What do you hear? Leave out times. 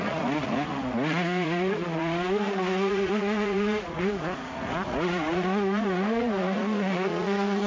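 Yamaha YZ125 two-stroke motocross engine at race pace, heard close from the rider's helmet camera: the revs rise and fall again and again.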